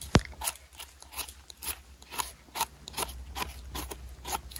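Wild mushroom stems being cut and trimmed: a run of faint, crisp crunching clicks, about two or three a second.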